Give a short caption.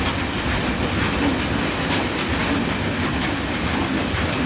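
Freight train of ČD Cargo hopper wagons rolling steadily past, the wheels clacking over the rail joints in a continuous rumble.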